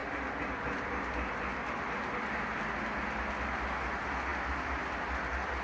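Lionel Pennsylvania Flyer toy steam train running on its track: a steady hissing rush with a low rumble beneath.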